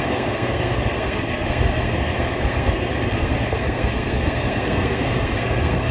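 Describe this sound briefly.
John Deere 9630T track tractor's 13.5-litre turbocharged six-cylinder diesel running under load as it pulls a high-speed tillage disk through the soil. It grows louder as it approaches, and its pitch drops as it passes.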